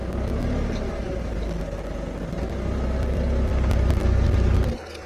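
Forklift engine running as it carries a 5,000 lb lathe across gravel, a steady low rumble that grows louder and then drops away suddenly about five seconds in.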